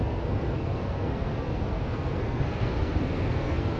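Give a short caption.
Steady wind rushing over the microphone of a moving bike camera.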